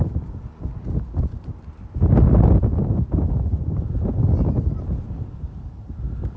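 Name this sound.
wind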